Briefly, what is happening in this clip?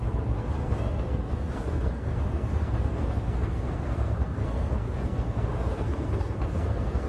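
Earthquake simulator's staged quake: a loud, steady deep rumble with rattling noise over it.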